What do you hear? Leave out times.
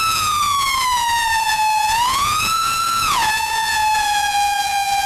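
Steam whistle on the funnel of the steamship Shieldhall blowing one long blast.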